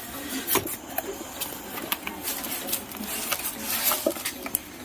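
Cardboard box flaps being opened and rubbed by hand, with scattered clicks and rustles as a plastic-wrapped part is handled inside the box.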